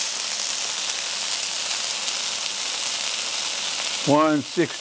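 Chicken kebab skewers in olive oil sizzling on a ridged grill pan, a steady high-pitched frying hiss. A man's brief voice sounds come in near the end.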